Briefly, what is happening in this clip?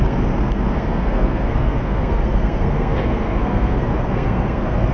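Steady, loud rushing noise with a deep rumble underneath, even throughout.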